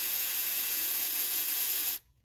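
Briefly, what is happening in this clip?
Cordless electric ratchet whirring steadily as it spins a bolt on the engine's valve cover.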